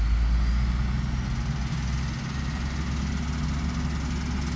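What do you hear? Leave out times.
Heavy diesel earthmoving machine's engine running steadily under load.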